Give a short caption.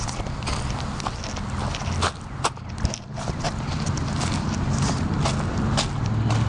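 Yazoo riding mower's Honda engine idling steadily, with scattered metal clanks and rattles from the trailer hitch and safety chain being handled.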